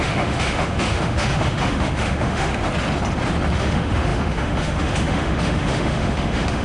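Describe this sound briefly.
Freight train of tank wagons rolling past behind a steam locomotive, its wheels clattering steadily over the rail joints.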